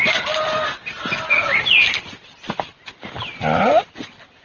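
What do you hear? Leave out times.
Footsteps on a dirt path, with scattered short animal calls.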